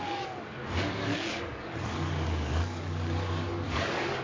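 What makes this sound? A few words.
monster truck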